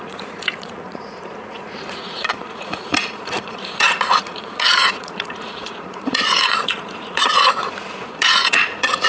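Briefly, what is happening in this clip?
Close-miked eating of Indo-Chinese food: bites and crunchy chewing in clusters of quick crunches with short pauses between.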